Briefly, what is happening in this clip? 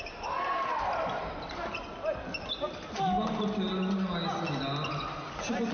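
Busy badminton hall: a stream of sharp clicks from rackets striking shuttlecocks on several courts, with occasional squeaks of court shoes and the chatter of players, all echoing in the large hall.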